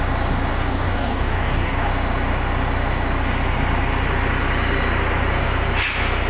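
Heavy truck engine running steadily, with a short sharp burst of air hiss about five and a half seconds in.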